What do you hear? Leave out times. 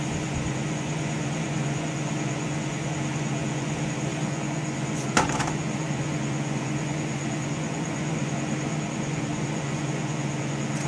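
Steady hum and hiss of a running desktop computer.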